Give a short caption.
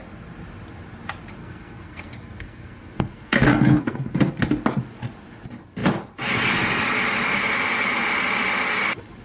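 Brown rice being prepared in a rice-cooker's inner pot.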